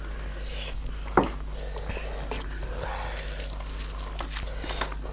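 Eating snail curry: chewing and mouth noises with scattered sharp clicks, the loudest about a second in, over a steady low electrical hum.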